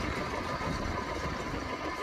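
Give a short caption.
Heavy diesel earthmoving machinery running steadily under load, with the low rumble of big engines throughout.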